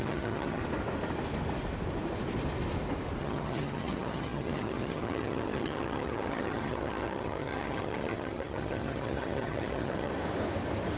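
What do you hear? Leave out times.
Freight cars of a passing CSX freight train rolling by: a steady noise of steel wheels on the rails, with many short clicks throughout.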